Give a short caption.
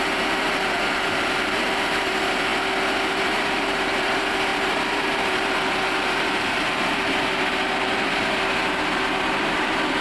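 Diesel engine of a Barko knuckleboom log loader running steadily under hydraulic load as it swings logs, with a constant whine over the engine note.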